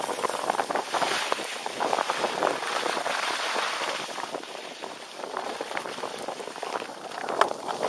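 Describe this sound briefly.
Skis carving and scraping over packed snow at speed: a rushing hiss that swells and fades with each turn, mixed with wind on the microphone.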